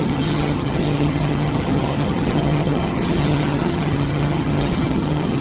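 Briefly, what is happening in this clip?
CLM S.feed-M manual feeder with vacuum suction and the flatwork ironer line running: a steady mechanical drone with several low hum tones, and brief sharp noises now and then.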